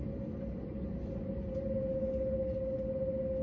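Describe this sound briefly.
Airbus A321neo's Pratt & Whitney PW1100G geared turbofan engines heard from inside the cabin while taxiing.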